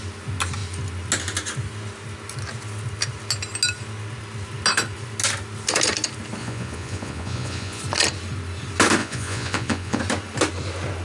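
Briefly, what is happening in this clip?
Irregular small metallic clicks and taps of a hand tool and loose steel parts inside a 4L60E automatic transmission case, as a retaining ring is worked loose around the clutch pack. A low steady hum runs underneath.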